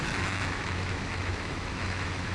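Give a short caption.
Electric motor and propeller of a Multiplex FunCub RC model plane heard from a camera on its fuselage: a steady low drone with wind noise over the microphone.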